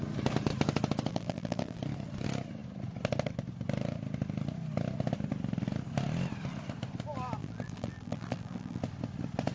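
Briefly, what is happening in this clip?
Trial motorcycle engine running, its pitch rising and falling with the throttle, with people talking in the background.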